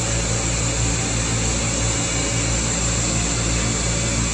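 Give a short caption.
Steady low mechanical hum with an even hiss from aquarium pumps and filtration equipment running.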